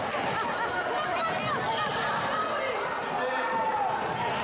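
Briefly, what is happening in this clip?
Basketball being dribbled on a hardwood gym floor, with many short squeaks from sneakers and a steady mix of player and spectator voices, all echoing in a large gymnasium.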